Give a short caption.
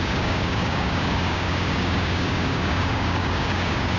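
Piper Arrow single-engine light aircraft in flight: a steady engine and propeller drone under a heavy rush of airflow noise.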